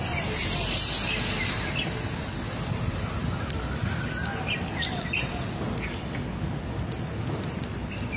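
Steady outdoor noise of riding a bicycle on a paved path: wind on the phone's microphone and tyre rumble, swelling briefly about a second in. A few short high chirps come through in the middle.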